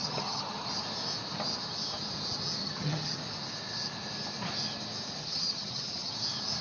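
A steady, high-pitched chorus of insects, chirring in a fast even pulse.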